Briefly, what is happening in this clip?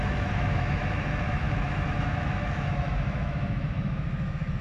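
Škoda-built BDZ electric locomotive hauling a freight train of tank-container wagons, running with a steady whine over a low rumble.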